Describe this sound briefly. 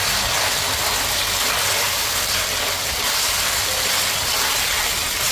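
Ground pork with diced carrots and peas frying in a wide stainless steel pan, a steady sizzle that swells and fades irregularly as a spatula stirs and scrapes it around the pan.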